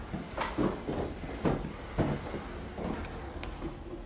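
Footsteps on a hard floor, about two a second, over a steady hiss.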